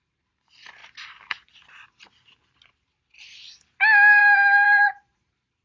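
A paper picture-book page being turned, rustling with one sharp crackle, then a loud, steady high-pitched tone held for just over a second near the end.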